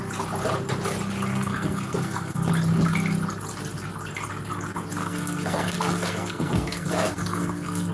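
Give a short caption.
Cloth sheets being gathered and handled on the floor, rustling, with scattered small knocks, over a steady low electrical hum.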